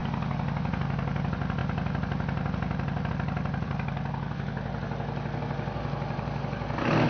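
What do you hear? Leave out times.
2014 Harley-Davidson Street Glide's Twin Cam 103 V-twin idling steadily through Vance & Hines downturn pipes.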